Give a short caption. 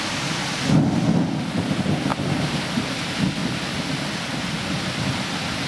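Heavy thunderstorm rain pouring steadily.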